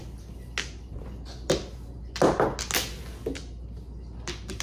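Mahjong tiles clacking as they are drawn, discarded and set down on the table: scattered sharp clicks, the loudest about two and a half to three seconds in.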